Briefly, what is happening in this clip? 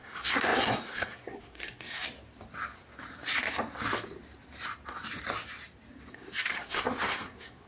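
Paper pages of a book being flipped through by hand: a run of short papery swishes and flutters at irregular intervals.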